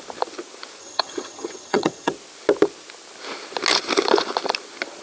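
Knuckles rapping on a front door, a few knocks about one and a half seconds in, followed by a paper takeaway bag crinkling and rustling as it is handled, loudest about three and a half seconds in.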